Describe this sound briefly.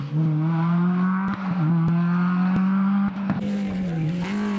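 Rally car engines revving hard as several cars pass in turn, the pitch climbing and dropping repeatedly with each gear change and lift off the throttle.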